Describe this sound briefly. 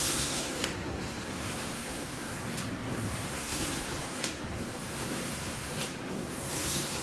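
A brush rubbing varnish across a painted canvas: a soft, faint hiss that swells and fades with each stroke, with a few light clicks between strokes.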